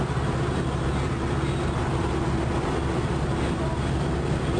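Interior drone of a 1996 Nova Bus Classic cruising at highway speed. Its Detroit Diesel Series 50 engine runs steadily, with a constant low hum under even road and tyre noise, heard from inside the passenger cabin.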